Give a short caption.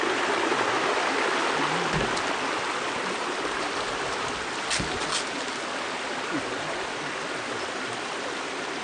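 Steady rush of flowing water at the Sefwi Boinzan waterfalls.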